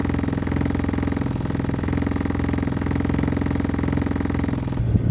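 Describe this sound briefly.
Snowmobile engine running steadily at a fairly high, even pitch.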